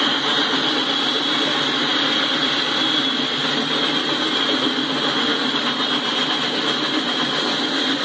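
Freight cars rolling past: a steady, even noise of steel wheels running on the rails.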